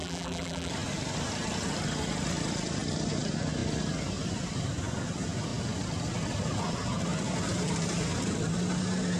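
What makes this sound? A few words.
traffic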